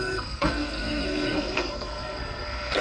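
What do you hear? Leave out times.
Small PLC-controlled automatic candy depositor running.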